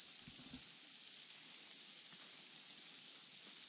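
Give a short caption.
A steady, high-pitched hiss that does not change.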